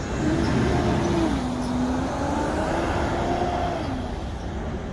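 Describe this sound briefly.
Road traffic driving past: cars and pickup trucks crossing the tracks.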